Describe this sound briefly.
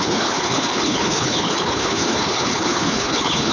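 Water gushing steadily from a tube-well pump's outlet pipe into a concrete tank, splashing. Birds call over it.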